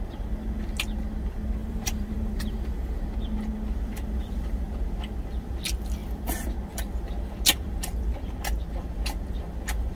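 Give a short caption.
A person chewing smoked duck close to the microphone.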